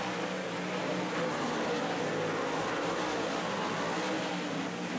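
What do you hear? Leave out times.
Several dirt late model race cars' V8 engines running hard around the track, the engine notes rising and falling as the cars pass and get back on the throttle.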